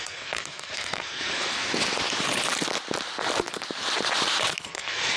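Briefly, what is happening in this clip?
Camera microphone being handled and rubbed: irregular crackling clicks and rustling.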